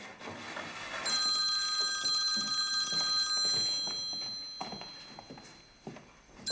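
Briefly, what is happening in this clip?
A telephone ringing.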